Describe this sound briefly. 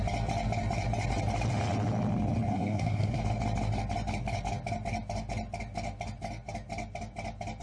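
1967 Pontiac GTO's 400 V8, with a mild cam and twin Edelbrock four-barrel carburettors, running.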